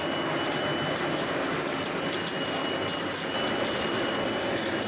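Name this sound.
leaf vacuum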